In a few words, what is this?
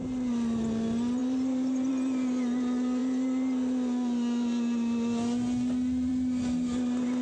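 ATV engine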